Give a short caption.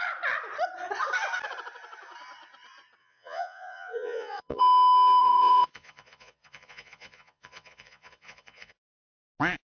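Laughter and voices.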